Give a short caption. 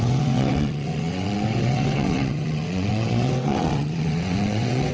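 Ram 1500's Hemi V8 revving hard through a burnout with its rear tyres spinning in smoke.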